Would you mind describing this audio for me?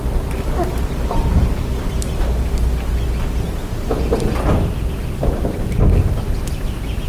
Soundscapes > Urban
2025 08 30 07h23 Gergueil Rue du millieu-D104 - Zoom H2n MS 150
Subject : Recording the church bells. Hoping to get a single hit at 07h30. However the bell only rings at 7am 12:00 and 7pm. Date YMD : 2025 August 30, 07h23. Location : Gergueil 21410 Bourgogne-Franche-Comté Côte-d'Or France. Hardware : Zoom H2n in MS 150° mode. Weather : Processing : Trimmed and normalised in Audacity.
MS-150, field-recording, Gergueil, 21410, Cote-dor, France, MS, country-side, Zoom, H2n, ambience, rural, Tascam